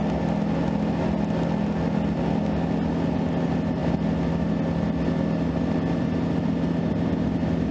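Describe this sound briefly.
Van's RV-12 light aircraft's Rotax 912 four-cylinder engine and propeller, heard from inside the cockpit. The engine goes to full takeoff power.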